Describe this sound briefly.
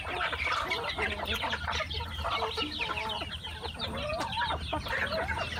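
A large flock of young chickens clucking and chirping continuously while they feed.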